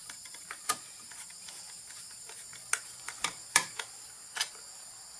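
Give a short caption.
Scattered sharp clicks and taps of a screwdriver and stripped wire ends against the terminal screws and metal cover of a generator outlet box being wired, about a dozen in all.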